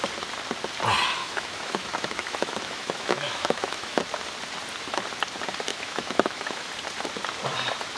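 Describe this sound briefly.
Steady rain pattering on leaves and the forest floor, a dense scatter of drop ticks.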